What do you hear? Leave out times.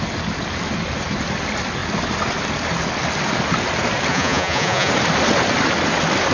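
Rushing, churning water of the prop wash and wake behind a jon boat driven at top speed by an ePropulsion Spirit 1.0 Plus electric outboard, a steady hiss of water.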